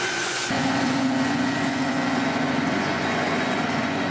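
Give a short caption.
Fire engine's engine and water pump running at a steady drone with a few steady tones, and water hissing from a hose line.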